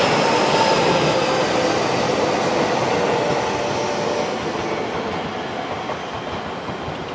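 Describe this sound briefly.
Japanese level-crossing warning bell ringing steadily with the barriers down.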